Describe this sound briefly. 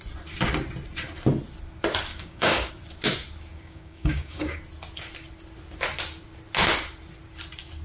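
Slap bracelets being straightened and slapped onto a wrist: a string of sharp snaps and slaps, over a dozen at irregular intervals.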